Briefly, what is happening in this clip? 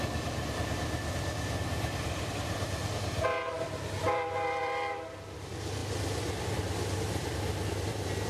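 Norfolk Southern freight train's diesel locomotives running with a steady low rumble as they approach.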